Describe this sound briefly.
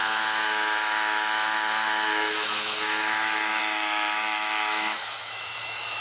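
Angle grinder with a sanding disc running steadily while it grinds paint off a plastic car bumper.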